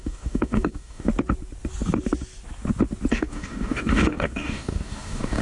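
Footsteps on a dirt and gravel path, a series of short irregular crunching thuds about two to three a second, over a constant low rumble on the microphone.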